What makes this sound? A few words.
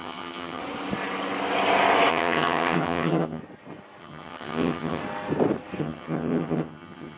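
gyroplane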